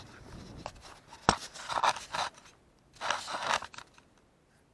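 Hands handling the camera right against its microphone: short spells of rubbing and scraping, with one sharp knock about one and a half seconds in.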